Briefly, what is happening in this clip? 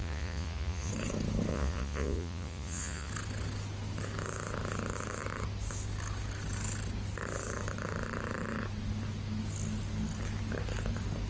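Domestic cat purring loudly and steadily while being scratched under the chin. The purr swells louder in a few stretches.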